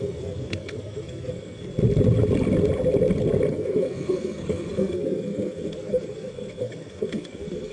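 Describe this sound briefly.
Scuba diver's breathing heard underwater.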